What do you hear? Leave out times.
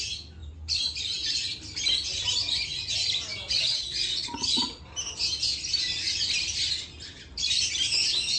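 Many caged small parrots chirping and chattering together in a continuous dense twitter, breaking off abruptly a few times.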